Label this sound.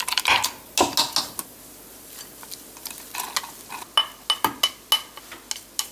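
knife chopping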